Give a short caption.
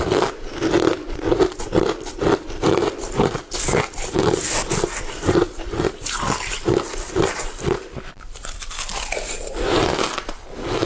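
Shaved ice being chewed close to the microphone.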